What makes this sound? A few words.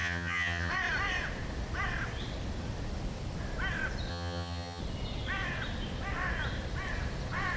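bird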